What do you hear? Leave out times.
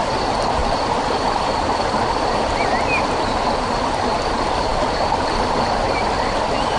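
Forest river flowing steadily, a continuous even rush of water over stones. A constant thin high tone runs beneath it, and a few faint short chirps come and go.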